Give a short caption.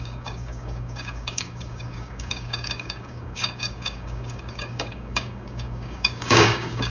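Small steel parts (nuts, washers and cut-off bolt heads) clinking and tapping against an aluminium transmission valve body as they are fed into a stuck valve's bore and worked with a pick, with scattered sharper knocks.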